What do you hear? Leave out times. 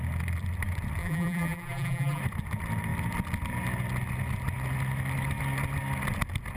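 Suzuki SV650's 90-degree V-twin engine running at low revs as the motorcycle rolls slowly, heard from an onboard camera.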